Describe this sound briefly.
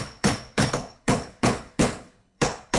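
Hammer tapping finish nails in wooden door trim, setting their heads below the surface with another finish nail used as a nail set.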